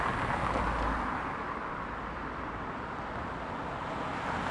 Antwerpsesteenweg, Gent, België - N70 Traffic
[Zoom H4n Pro]
Gent, Belgium, 3 February, 17:48